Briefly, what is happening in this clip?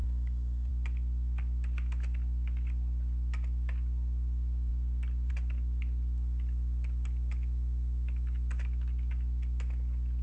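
Typing on a computer keyboard in short runs of keystrokes, one run per word or two, with brief pauses between, over a steady low electrical hum.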